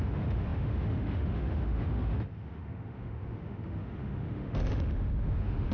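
Deep, noisy rumbling roar, heaviest in the lows. It drops off sharply about two seconds in, then surges back twice with a brighter hiss near the end.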